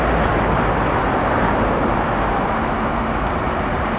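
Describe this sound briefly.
Steady rumble of heavy vehicles and machinery working a container terminal.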